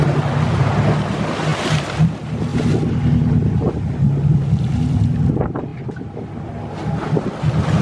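Boat engine running with a steady low hum under water rushing and splashing along the hull, with wind buffeting the microphone. The splashing swells twice, about one and a half seconds in and again near the end.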